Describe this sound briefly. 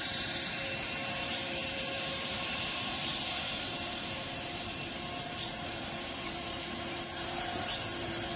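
Electric 450-size RC helicopter (CopterX Black Angel) in flight: the steady high-pitched whine of its motor and gears with rotor noise.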